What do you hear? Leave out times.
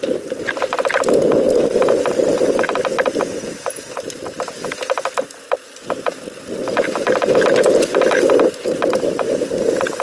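Mountain bike ridden fast down a dirt forest trail: tyres rumbling over the ground and the bike rattling and clicking over bumps.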